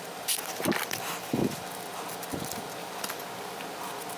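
A few light clicks and knocks from small hand tools and a plastic cup of model railroad ballast being handled. Two sharp ones come close together about a second in, a softer one follows just after, and a faint tap comes later.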